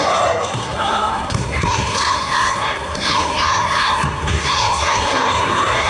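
Indoor youth futsal play echoing in a large sports hall: shoes squeaking on the court floor, ball thuds and kicks, and voices shouting throughout.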